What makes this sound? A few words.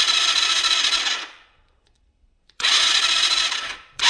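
starter motor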